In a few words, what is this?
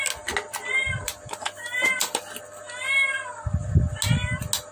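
cat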